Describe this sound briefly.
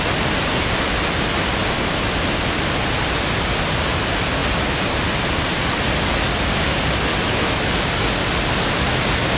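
Chagrin River in flood after heavy rainfall, its muddy water rushing over rapids and falls in a steady, dense rush.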